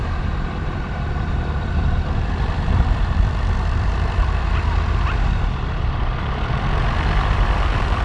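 Light aircraft engine and propeller ticking over steadily as the microlight taxis on grass.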